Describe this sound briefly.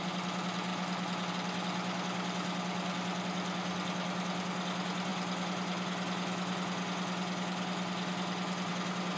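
A Detroit Diesel 6V92 two-stroke V6 diesel in a Flxible Metro transit bus runs steadily at raised speed.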